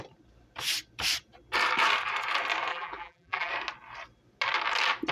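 Metal costume jewelry being handled, clinking and rattling in a series of short bursts with brief pauses between, and a longer jingling run near the middle.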